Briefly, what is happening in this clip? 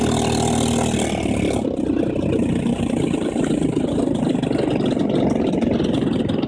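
Open dune buggy's engine running as it drives, mixed with steady wind noise on the microphone.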